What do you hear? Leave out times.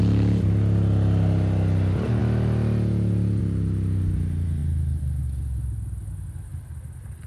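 1999 Ducati Monster 900S's air-cooled 900 cc L-twin running at idle through Termignoni silencers, a steady rumble.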